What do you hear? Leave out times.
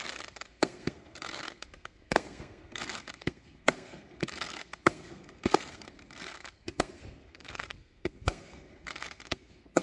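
Fireworks display.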